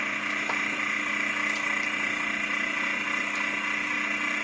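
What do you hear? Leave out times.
Heavy-duty 1.5 horsepower electric meat grinder running steadily with a motor hum while it grinds cooked meat scraps. One sharp tick sounds late on.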